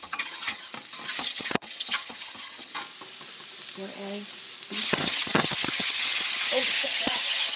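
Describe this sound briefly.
Minced garlic sizzling in hot oil in a frying pan while a metal spatula scrapes and taps the pan.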